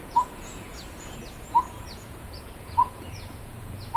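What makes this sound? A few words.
bird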